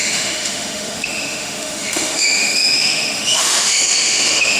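Sneakers squeaking on badminton court flooring in short high-pitched chirps, with a sharp racket hit on a shuttlecock about a second in and a louder rush of scuffling noise about three and a half seconds in.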